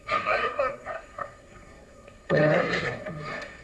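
A man's voice making two short vocal sounds, one just after the start and a louder one about two and a half seconds in.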